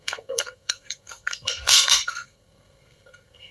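Metal safety lever and hammer of a WE Beretta M9A1 gas blowback airsoft pistol being worked by hand: a quick run of small metallic clicks, with one loud sharp snap about one and a half seconds in.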